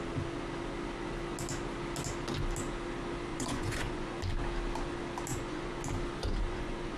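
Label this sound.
computer keyboard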